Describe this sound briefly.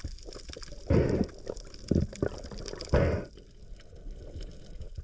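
Underwater noise picked up by a diver's camera: water swishing and gurgling against the housing.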